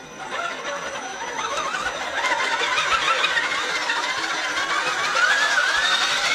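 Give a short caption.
Whine of the electric drive in scale RC crawler trucks, Castle Creations 1406 sensored brushless motors and geartrains, as they drive through wet sand.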